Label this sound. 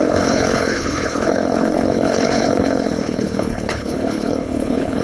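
dirt bike engine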